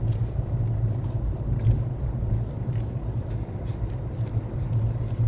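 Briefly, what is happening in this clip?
A car's engine and road noise heard from inside the cabin, a steady low rumble while driving at walking pace.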